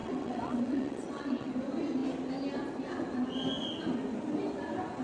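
Mumbai suburban local train running past the platform, with a loud, steady noise of wheels and carriages.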